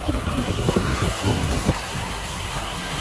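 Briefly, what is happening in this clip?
Kubota M6040 tractor's diesel engine working hard with the tractor stuck in soft sand.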